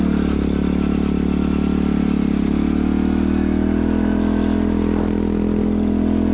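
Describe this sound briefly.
Quad bike engine running while riding.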